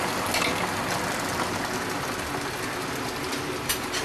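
Mussels cooking in an open pan of oil and white wine, a steady soft bubbling sizzle as their liquid comes out, with two light clicks, about half a second in and near the end.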